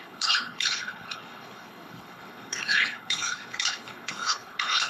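Steel spoon scraping and clinking against a bowl in short strokes as mayonnaise is scooped out onto shredded chicken: a few strokes, a pause of about a second, then a quicker run of strokes.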